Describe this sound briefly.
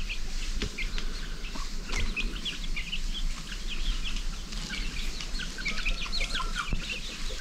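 Free-range chickens clucking, over a dense scatter of short, high bird chirps.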